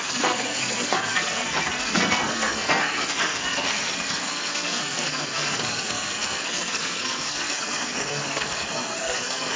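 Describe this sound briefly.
Oxy-fuel cutting torch on a portable track-mounted cutting machine, hissing steadily as its flame and oxygen jet cut through mild steel plate.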